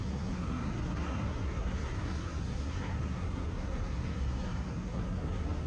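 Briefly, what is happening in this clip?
Steady rumble of freeway traffic passing, mixed with low wind rumble on the microphone.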